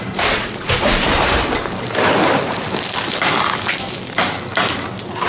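A person chewing a mouthful of dry dog kibble, with irregular crunches.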